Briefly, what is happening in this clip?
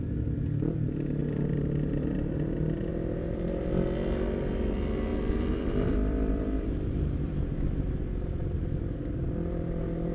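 A 2014 Kawasaki Z250's parallel-twin engine, breathing through a Prospeed aftermarket exhaust, is ridden through traffic.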